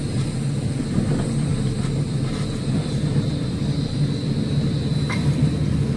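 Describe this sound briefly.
Car running on the road, heard from inside the cabin: a steady low engine hum with road noise.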